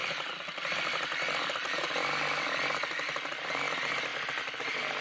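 DeWalt 20V Max DCS381 brushed cordless reciprocating saw running at speed with a wood-cutting blade, sawing through half-inch plywood. A steady, fast buzzing saw cut.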